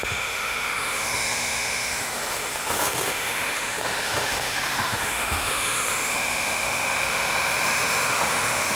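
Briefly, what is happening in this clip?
Corded electric paddle mixer running steadily in a plastic bucket with a constant motor whine, blending the liquid components of a three-part urethane cement floor mix.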